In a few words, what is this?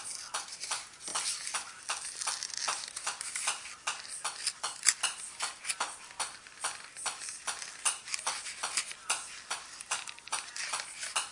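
golf ball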